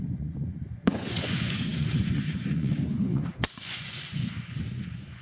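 Two sharp rifle shots from a long-range precision rifle, the first about half a second in and the second about two and a half seconds later. The first shot rolls away in a long echo across the range.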